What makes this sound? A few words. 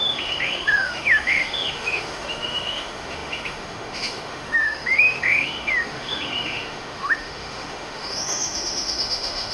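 bird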